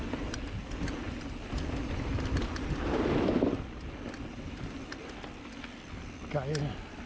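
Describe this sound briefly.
Specialized Status mountain bike riding down a dirt singletrack. There is a steady rolling noise from the tyres on dirt and gravel, with the bike's chain and parts rattling over bumps, and wind buffeting the camera microphone.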